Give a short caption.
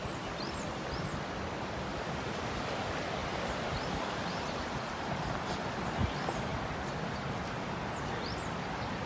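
Steady rushing of a forest stream, with a few faint, short, high bird chirps scattered through it.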